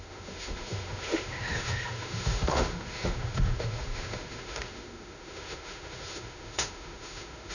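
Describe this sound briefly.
Scattered knocks and thumps in a small room.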